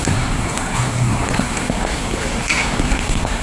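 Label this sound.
hose water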